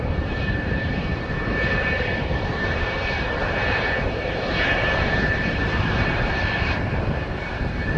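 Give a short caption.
F-4EJ Kai Phantom II's twin J79 turbojets whining as the jet taxis.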